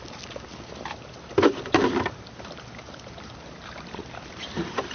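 Puppies eating off the ground: chewing and scuffling through dry leaves and grass, with a few short, louder rustles about one and a half to two seconds in.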